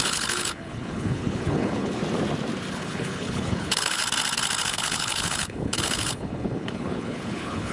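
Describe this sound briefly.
Street sound with indistinct voices and wind on the microphone, broken by three sudden bursts of loud hiss.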